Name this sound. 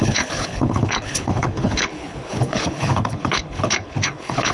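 hammer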